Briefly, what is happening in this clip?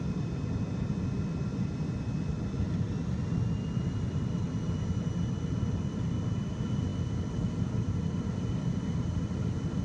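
Cabin noise inside an MD-80 airliner on final approach: a loud, steady low rush of airflow and engine noise from its rear-mounted Pratt & Whitney JT8D turbofans.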